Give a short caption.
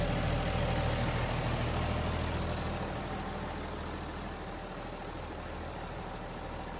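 John Deere 3650 tractor's six-cylinder diesel engine idling steadily.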